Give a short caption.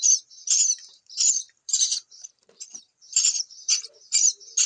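Hungry common myna nestlings begging for food with short, high, thin chirps, repeated over and over in quick irregular runs.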